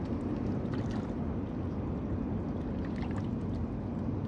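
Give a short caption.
Seaside ambience: a steady low rush of sea water, with scattered faint ticks.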